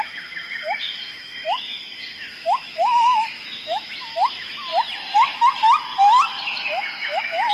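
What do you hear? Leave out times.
Birds calling.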